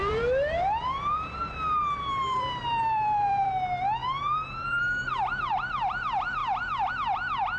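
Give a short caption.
Sirens of fire trucks passing one after another: several wails rise and fall and overlap.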